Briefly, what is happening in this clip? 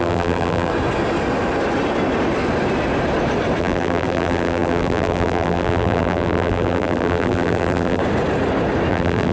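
Freight train cars rolling past: a steady, loud rumble of steel wheels on rail from a string of tank cars, boxcars and coal hoppers.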